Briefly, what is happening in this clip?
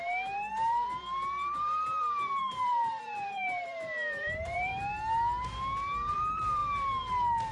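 Fire truck's siren sounding a slow wail.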